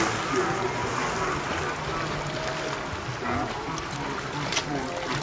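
Children's voices chattering and calling out over each other at a busy swimming pool, with water sloshing and splashing around a canoe full of kids. There are a few short splashes or knocks near the end.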